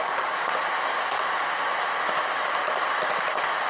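Keys tapped on a laptop keyboard, typing in a password: scattered single keystrokes at an uneven pace over a steady faint hiss.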